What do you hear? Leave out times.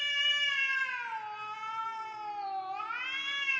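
Cats squaring off to fight, yowling in two long, wavering, rising-and-falling wails.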